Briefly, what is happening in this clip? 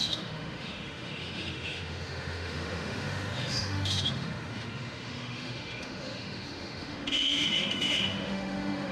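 Zebra finches calling in a cage.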